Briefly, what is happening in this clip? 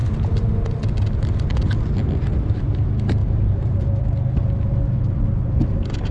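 Steady wind rush on the microphone of a moving bicycle, with road and tyre noise and scattered light clicks from the bike.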